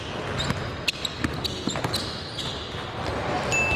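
Basketball dribbled on a hardwood gym floor: repeated sharp bounces, about two a second, ringing in the large hall, with a short high squeak near the end.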